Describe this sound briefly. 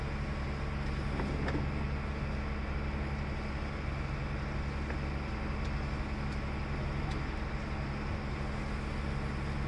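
Passenger boat's engine running at a steady low drone.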